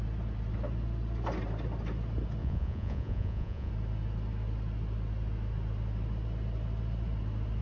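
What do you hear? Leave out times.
Takeuchi TL130 compact track loader's 67 HP Yanmar diesel running steadily.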